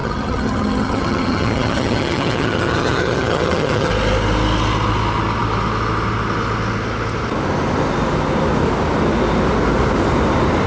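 Diesel engine of a Marcopolo coach on a Scania chassis driving slowly past and away, a steady low drone. About three quarters of the way in the drone changes as a second coach comes in.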